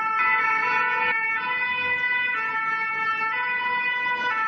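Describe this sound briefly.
French fire engine's two-tone siren (the 'pin-pon'), alternating steadily between two close notes.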